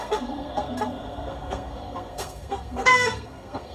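Chickens clucking, with two loud, short calls, one right at the start and another about three seconds in.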